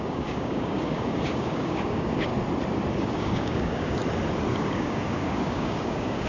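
Ocean surf washing up over the sand, a steady rush, with a few faint ticks over it.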